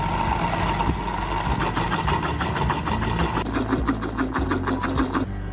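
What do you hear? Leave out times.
Electric countertop blender running at speed, its blades chopping pomegranate arils into pulp.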